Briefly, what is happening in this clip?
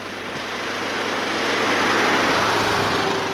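An antique car driving past close by.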